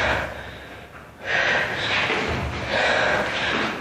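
A person breathing hard, in sharp, noisy breaths about one every second and a half.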